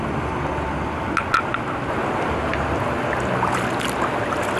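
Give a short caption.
River water running steadily, with sharp clicks of stone against stone as rocks are set on top of one another in a balanced stack.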